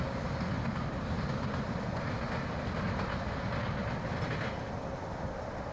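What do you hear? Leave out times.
Norfolk Southern manifest freight train's tank cars rolling away on the rails.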